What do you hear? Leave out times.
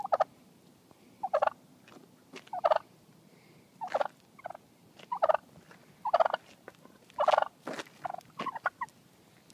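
A wild turkey tom calling over and over at close range.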